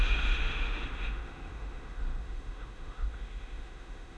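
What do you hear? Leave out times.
A mountain bike running fast down a dry dirt trail, with wind rumbling on the helmet-mounted microphone.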